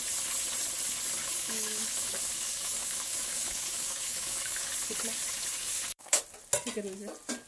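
Steady hiss from a pot of lamb ribs boiling in spiced, turmeric water on a gas stove. It cuts off abruptly about five and a half seconds in, and sharp clicks of a spatula against a frying pan follow, with a brief voice-like sound.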